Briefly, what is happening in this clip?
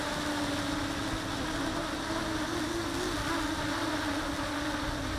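An FPV racing quadcopter's brushless motors and 5-inch propellers whining steadily, the pitch following the throttle.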